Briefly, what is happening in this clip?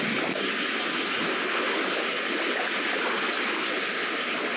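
Seawater washing and trickling against a seawall, a steady rushing.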